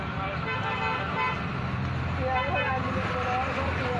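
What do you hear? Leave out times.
A steady low rumble, like an engine or passing traffic, runs throughout.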